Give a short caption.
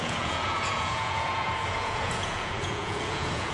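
Echoing din of a busy indoor volleyball hall, with volleyballs being struck and bouncing on the hard courts throughout.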